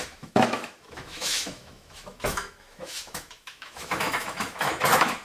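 Kitchen drawer pulled open and its contents rummaged through: a string of clattering knocks and clinks, busiest in the second half.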